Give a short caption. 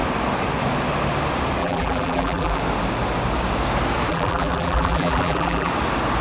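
Steady drone of a small ferry's engine, mixed with a rush of water and wind.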